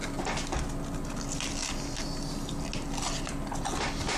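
Scattered faint clicks and crackles of something being handled by hand, a few sharper than the rest, over a faint steady hum.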